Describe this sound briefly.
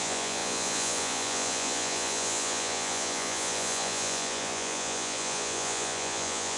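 Jet engines of a four-engined Airbus A340-600 (Rolls-Royce Trent 500 turbofans) running at taxi power: a steady, loud rush with a high, even whine over it.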